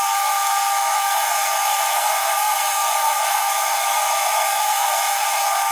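Small metal lathe running with a steady high-pitched whine and a hiss during a cut on the collet chuck blank. It stops abruptly near the end.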